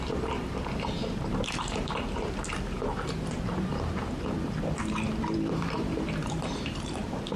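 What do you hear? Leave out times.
Close-miked chewing and wet mouth smacks of a person eating bakso meatballs and fatty beef tetelan in chili sauce: irregular soft clicks and smacks throughout, louder in short clusters.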